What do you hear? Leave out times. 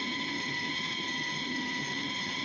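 A few clicks and knocks as the plastic bowl is handled.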